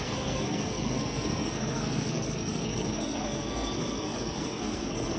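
Crickets chirping steadily over a soft background hiss.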